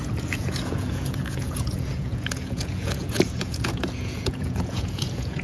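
Fillet knife cutting through a large flathead catfish's skin and flesh behind the gill plate, with wet handling: a run of small irregular clicks and crackles. A steady low hum sits under it.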